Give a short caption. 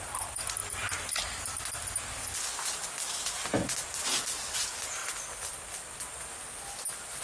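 Firewood crackling in a wood-fired clay-pot hearth, with scattered sharp pops and clicks.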